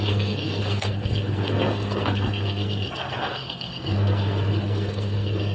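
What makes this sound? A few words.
machine hum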